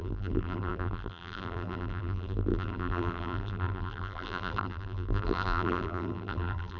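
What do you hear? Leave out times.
Kayak paddle strokes and water splashing around the hull, with a steady low wind rumble on the microphone and irregular louder surges.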